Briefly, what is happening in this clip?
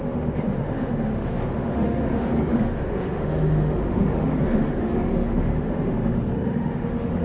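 Isuzu Erga Mio (2PG-LV290N3) city bus running on the road, its four-cylinder diesel engine steady underneath. The engine's pitch rises and falls again and again as the bus accelerates and eases off.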